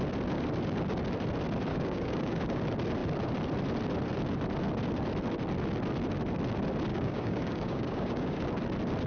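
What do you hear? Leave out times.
Motorboat cruising at speed, about 40 mph: a steady, loud rush of engine, hull on water and heavy wind buffeting the microphone, with no change throughout.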